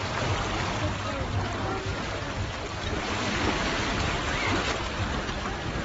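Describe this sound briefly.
Calm sea washing against the shore.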